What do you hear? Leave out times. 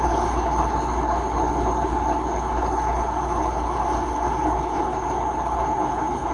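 Steady low hum and hiss of room tone with a faint constant whine, broken by a few faint isolated ticks.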